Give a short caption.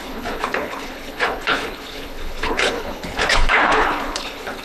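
A power wrench running in about half a dozen short hissing bursts.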